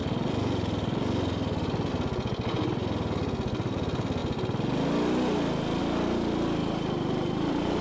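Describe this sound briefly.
1952 Guiller scooter's small engine running loud while riding, its pitch drifting up and down with speed.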